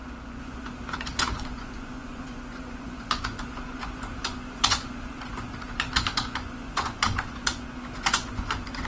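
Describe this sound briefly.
Computer keyboard keystrokes typed in bursts.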